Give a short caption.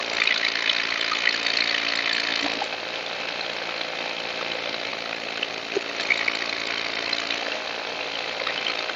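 Paramotor engine and propeller running at a steady pitch in flight, heard muffled and faint, under a rush of air that swells a couple of times.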